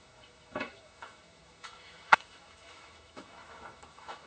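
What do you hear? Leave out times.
Scattered small clicks and knocks of metal tap parts and tools being handled at a stainless steel kitchen sink.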